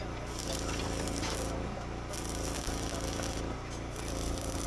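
Electric arc welding on a steel rebar footing cage: the rod's arc gives a steady crackling sizzle that breaks off briefly about one and a half seconds in and again about three and a half seconds in, over a steady low hum. These are light tack welds, meant only to hold the cage in place until the concrete is poured.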